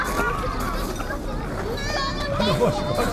Koseški bajer, Ljubljana, Slovenija - Otroško igrišče zraven Koseškega bajerja
Lep, sončen dan, otroška igra. Posneto s Sony PCM-M10